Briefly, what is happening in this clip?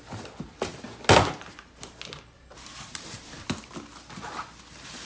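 A large cardboard shipping box being handled and opened: a run of knocks and scrapes of cardboard.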